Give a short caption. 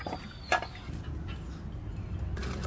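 Scattered wet squishes and clicks of hands mixing spice-coated fish pieces and potato in a pot.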